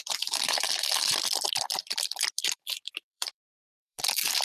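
Foil trading-card pack wrappers crinkling and tearing as the packs are opened and handled by hand, with a short silent gap about two-thirds of the way through.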